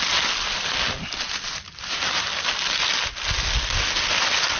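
Dry oak leaves crackling and rustling as a toy monster truck is pushed through them by hand, with short breaks about two seconds and three and a half seconds in.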